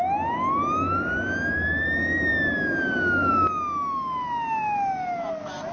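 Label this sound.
siren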